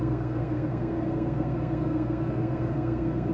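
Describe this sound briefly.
A 5,000 BTU cool-only 12-volt DC marine air conditioner running under test: a steady hum from its compressor and blower, with a constant low tone and no change in speed.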